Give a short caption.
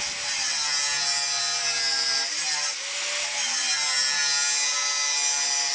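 Angle grinder with a thin cut-off disc cutting a row of notches into a steel knife blank. The motor runs on steadily and bogs under load in each cut.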